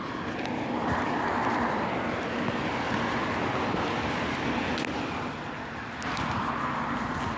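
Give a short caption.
Cars passing on a road, one after another.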